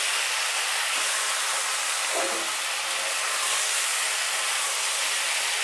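Diced kohlrabi frying with spices in hot mustard oil in a steel kadai, a steady sizzle as the cubes are stirred with a metal spatula. A spatula scrapes against the pan about halfway through.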